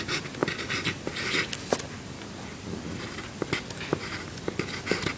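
A pen writing numbers on grid paper: a series of short scratching strokes with small taps as the tip lifts and lands.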